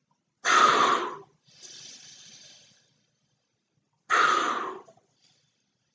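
A man inflating a huge latex weather balloon by mouth: two loud, short rushes of breath about three and a half seconds apart, with a longer, quieter rush of air between them.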